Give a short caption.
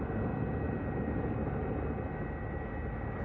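Steady engine noise heard from on board an aircraft filming from the air: a deep, even rumble with a thin high whine held over it.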